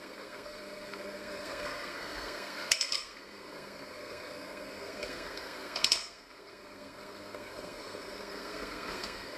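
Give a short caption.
Electric hand mixer running steadily while working a thick dough in a stainless steel bowl.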